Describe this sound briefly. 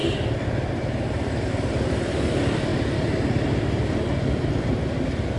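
Steady rumble of street traffic and motorbikes, heard while moving along a city road.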